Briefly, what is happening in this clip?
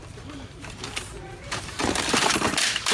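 Handling noise from plastic and cardboard toy packaging being grabbed and shifted on a store shelf.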